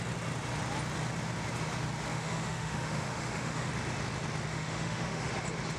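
John Deere tractor engine running steadily under load, pulling a weight-transfer sled.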